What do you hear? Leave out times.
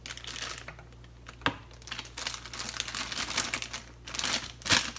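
Plastic bag crinkling in repeated bursts as it is handled and filled with whipped cream, with a few sharp clicks of a metal spoon against the bag and bowl.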